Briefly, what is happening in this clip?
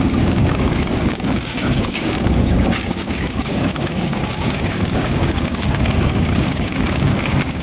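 Industrial shredder running under load: a steady low machine hum under a dense, unbroken run of cracks, snaps and crunches as material is torn apart.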